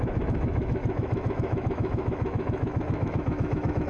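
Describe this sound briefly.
Small fishing boat's engine running steadily, loud and close, with a fast even beat.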